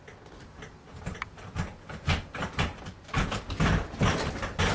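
A chair creaking and knocking under someone seated on it. A run of irregular clicks and knocks starts faint about a second in and grows louder and quicker.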